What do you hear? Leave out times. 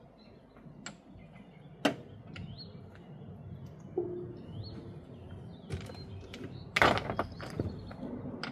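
Irregular sharp knocks of stones clacking against one another as they are picked up and set into a dry stone wall.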